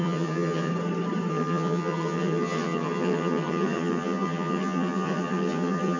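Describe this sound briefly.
Cabin noise of a Bombardier CRJ1000 jet taxiing: a steady engine drone with several steady whining tones from its rear-mounted turbofans.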